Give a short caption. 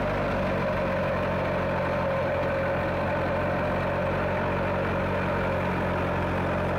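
2019-model tractor-driven wheat thresher running at full work, its drum, belts and pulleys making a steady loud mechanical din over the deep steady drone of the tractor engine driving it, as it chops wheat straw into bhusa.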